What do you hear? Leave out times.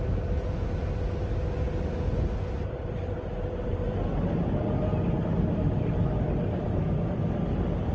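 Passenger ferry's engine running at cruising speed.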